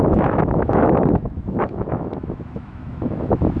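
Wind buffeting a handheld camera's microphone, loudest for the first second or so and then easing, with a few short knocks from handling.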